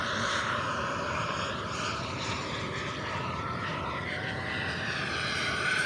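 Electric ducted-fan (EDF) jet model in flight: a steady high fan whine over a rush of air. The whine sags a little mid-pass, then rises in pitch and grows louder near the end as the jet comes back toward the microphone.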